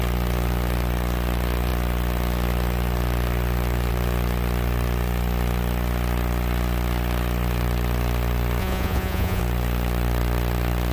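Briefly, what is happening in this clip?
Steady electrical hum with a buzz of overtones and a faint hiss, unchanging throughout: noise on the soundtrack of a recording with no spoken audio.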